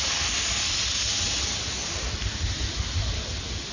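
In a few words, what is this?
steam locomotive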